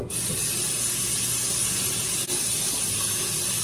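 Kitchen sink tap running, with water splashing as sticky filling is rinsed off hands. It turns on about a third of a second in and runs steadily.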